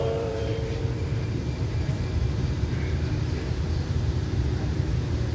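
Passenger train at the platform giving a steady low rumble, with the last of a held horn tone fading out about a second in.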